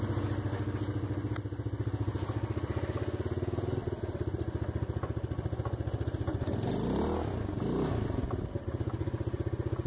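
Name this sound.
scooter engine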